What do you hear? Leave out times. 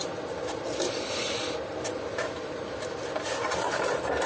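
Vacuum cleaner motor in its rubber seal being worked loose and lifted out of the plastic housing by hand: soft rubbing and scraping of plastic and rubber.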